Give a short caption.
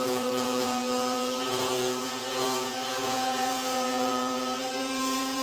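Handheld electric heat gun running steadily, a loud, even motor-and-fan drone at one unchanging pitch. It is warming the fiberglass side skirt so it can be molded to the car's body.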